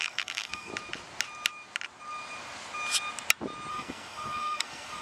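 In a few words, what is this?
backup alarm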